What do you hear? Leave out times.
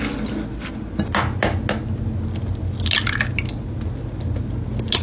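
Kitchen food-prep sounds: stretches of steady rasping noise and scattered clicks and knocks of utensils on dishes.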